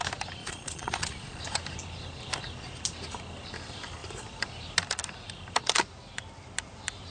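Clear plastic protective film over a diamond painting canvas crinkling under fingers as they press and slide across it: short, irregular clicks and crackles.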